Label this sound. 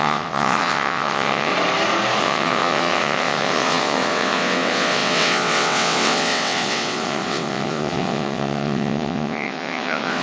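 drag car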